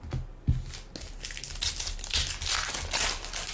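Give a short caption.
A foil trading-card pack wrapper being torn open and crinkled in the hands.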